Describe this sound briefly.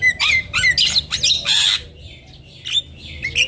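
Javan myna (jalak kebo) singing: rapid runs of harsh clicking, chattering and squawking notes mixed with a few whistled glides in pitch, broken by brief pauses.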